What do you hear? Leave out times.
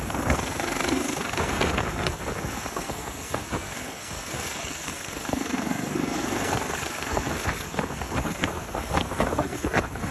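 Helicopter's rotor and turbine engines as it hovers in and sets down on a helideck, mixed with heavy wind buffeting the microphone.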